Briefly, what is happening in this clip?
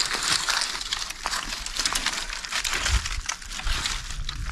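Irregular crinkling and rustling with many small sharp clicks, like something being crumpled or handled.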